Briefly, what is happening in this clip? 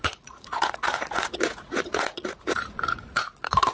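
Close-miked crunching and chewing of hard, dry grey clay lumps, a dense run of crisp crunches broken by a few brief pauses.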